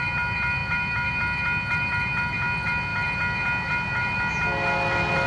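Approaching freight train's diesel locomotives giving a low rumble under high ringing tones that pulse about three times a second. About four and a half seconds in, the locomotive's air horn starts, a chord of several notes held steady.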